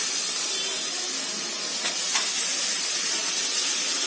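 Raw chicken pieces sizzling as they go into hot oil with fried onions and spice masala in a stainless-steel pan: a steady hissing sizzle that swells a little about two seconds in as more pieces are added.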